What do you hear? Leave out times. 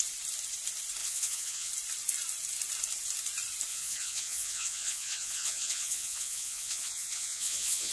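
Onions, chillies and curry leaves frying in oil in a stainless steel kadai: a steady, faint sizzle.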